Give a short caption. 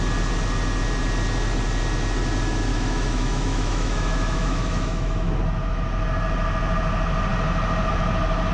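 Helicopter cabin noise in steady flight.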